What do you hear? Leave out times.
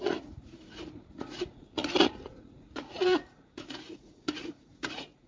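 Long metal spatula scraping and stirring thick reduced milk around a metal kadhai.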